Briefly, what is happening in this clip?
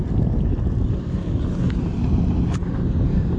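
Wind buffeting the microphone over the low drone of a passing motorboat.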